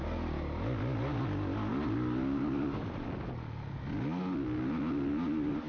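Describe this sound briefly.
Honda CRF450 four-stroke single-cylinder motocross bike ridden hard around a dirt track, its engine revving up and dropping back again and again.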